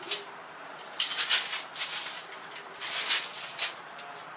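Plastic wrapping crinkling and hard plastic clicking as a three-blade foldable LED fan bulb is unwrapped and handled. The sound comes in short bursts, about a second in and again about three seconds in.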